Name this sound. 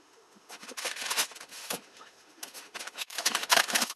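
plastic wrap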